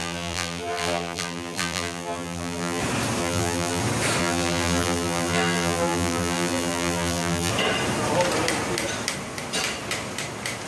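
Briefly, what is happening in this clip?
Steel brace pin installation work: a fast run of sharp metallic clicks and knocks.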